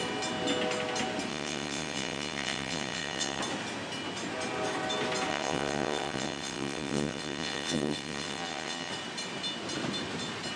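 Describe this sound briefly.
Freight train of tank cars rolling past with a steady wheel rumble and clacking over the rail joints.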